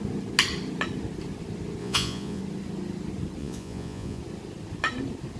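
Metal spoon and fork clinking against a plate while eating, about half a dozen sharp clinks spaced irregularly a second or so apart over a low background rumble.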